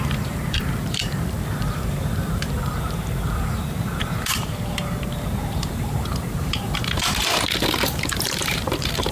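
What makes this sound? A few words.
plastic balls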